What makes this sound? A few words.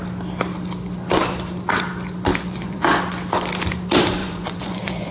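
slime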